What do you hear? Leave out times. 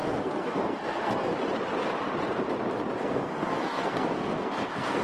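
Steady rushing outdoor noise: road traffic on a dual carriageway mixed with wind on the microphone.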